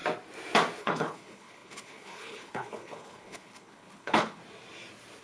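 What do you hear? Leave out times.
Scattered light clicks and knocks of hands handling things on a tabletop around a cake plate.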